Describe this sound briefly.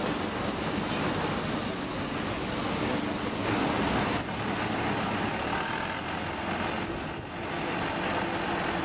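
Vintage combine harvesters working, a steady engine and threshing-machinery drone.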